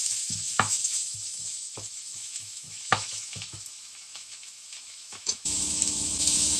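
Chopped onion sizzling in olive oil in a frying pan, stirred with a wooden spoon that knocks against the pan a few times. About three quarters of the way in, the sizzling suddenly becomes louder and steadier, with grated carrot now frying in the pan.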